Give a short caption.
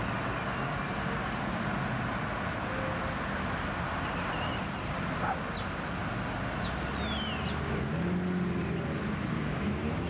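Street traffic: a steady hum of road vehicles with the low drone of a double-decker bus's engine running.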